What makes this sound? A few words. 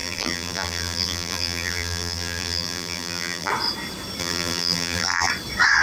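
crow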